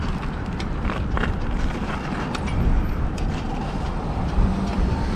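Wind and road noise from a moving e-bike: a steady low rush, with a few light clicks.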